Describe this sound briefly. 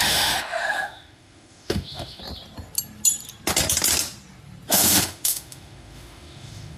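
Metal knocks and clanks from taking apart an old air compressor pump.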